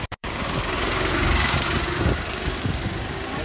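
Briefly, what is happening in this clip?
Busy street traffic.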